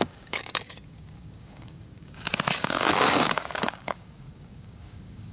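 Rustling of a winter suit and crunching of snow and ice underfoot as an angler crouched over an ice-fishing hole shifts his position: a few sharp clicks at the start, then a longer rustling crunch about two and a half seconds in.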